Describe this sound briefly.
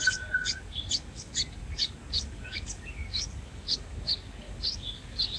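Red-whiskered bulbul nestlings begging at the nest.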